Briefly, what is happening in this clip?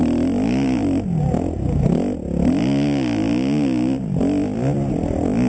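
Motocross bike engine heard close up from the rider's helmet camera, revving hard and dropping off again and again as the bike accelerates, shifts and slows around the track.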